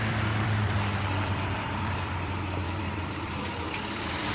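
School bus passing close by: its engine runs with a steady low hum over road noise, easing off a little near the end.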